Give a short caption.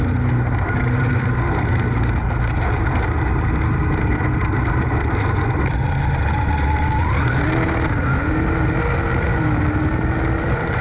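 Dirt-track race car's engine at racing speed, heard from inside the cockpit.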